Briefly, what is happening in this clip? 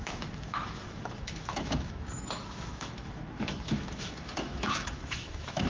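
Footsteps on a hard floor and the handling of a door being opened and passed through: a string of irregular sharp clicks and knocks.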